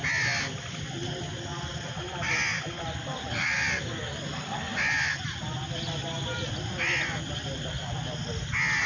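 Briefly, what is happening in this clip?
A bird calling outdoors.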